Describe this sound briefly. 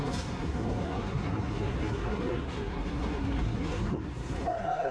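BOXN freight wagons rolling slowly past, wheels rumbling and clacking over the rail joints.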